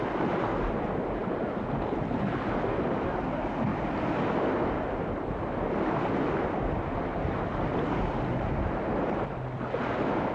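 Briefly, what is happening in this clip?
Wind buffeting the microphone over small waves washing in the shallows.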